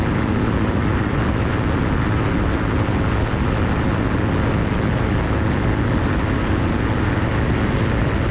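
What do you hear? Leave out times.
Aerolite 103 ultralight's engine and pusher propeller running steadily in level flight, with wind rushing over the microphone.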